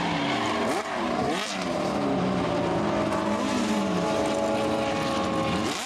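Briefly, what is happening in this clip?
Historic racing cars' engines revving and passing close by, their pitch rising and falling as they accelerate, change gear and brake. The sound changes abruptly a few times as different cars take over.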